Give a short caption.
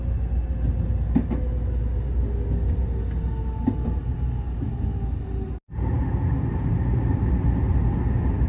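JR West 207 series electric train running, heard from inside the front car: a steady rumble of wheels on rail under the whine of the inverter-driven traction motors.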